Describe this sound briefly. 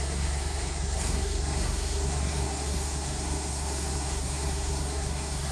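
Volkswagen Golf R's turbocharged 2.0-litre four-cylinder engine idling steadily after being started.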